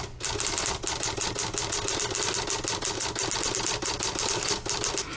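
Typewriter keys clacking in a fast, even run of about seven strikes a second, ending with one louder, heavier strike.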